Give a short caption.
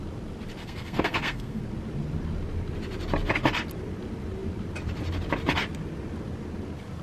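Knife slicing raw tuna on a cutting board.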